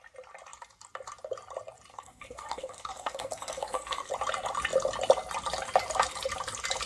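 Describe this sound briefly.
Water in a kitchen.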